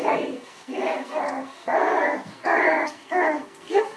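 An excited dog vocalising in about six short bursts, roughly one every half to one second, while being held back just before a release to run.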